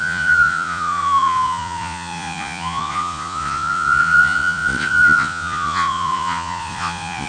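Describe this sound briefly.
Emergency-vehicle siren in a slow wail.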